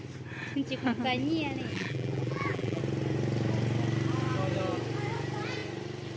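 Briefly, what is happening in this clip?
Brief talking.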